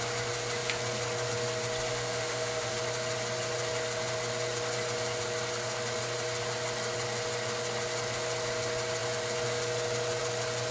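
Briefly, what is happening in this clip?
Milling machine running steadily with an end mill slowly cutting a slot through a metal shotgun muzzle-brake tube: a constant machine hum with a couple of faint ticks.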